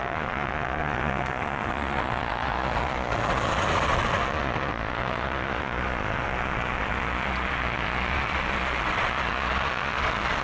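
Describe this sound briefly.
Jet aircraft engines heard across an airfield.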